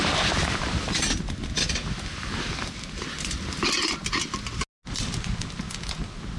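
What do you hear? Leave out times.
Wood campfire crackling and popping.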